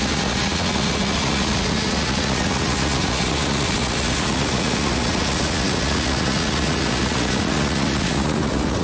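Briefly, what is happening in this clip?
A 125cc two-stroke TM superkart engine running hard on track, its note steady under heavy wind noise on the microphone.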